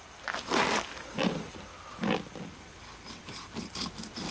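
Knife cutting into a striped bass behind the head on a plastic cooler lid: three short, loud strokes about a second apart, then a run of faint quick ticks.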